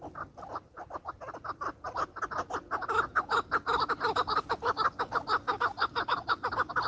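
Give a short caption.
Chukar partridge calling.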